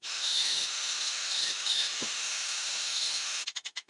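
Handheld angle grinder with a grinding disc grinding steel: a steady hiss that starts just after the beginning and cuts off abruptly about three and a half seconds in. A quick run of sharp clicks follows near the end.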